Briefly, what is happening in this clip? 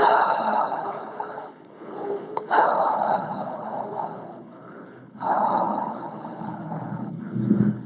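A woman breathing slowly and deeply close to a clip-on microphone.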